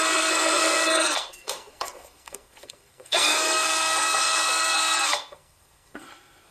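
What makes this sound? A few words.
cordless drill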